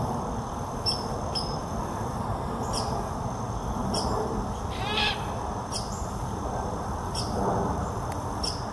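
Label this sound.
owl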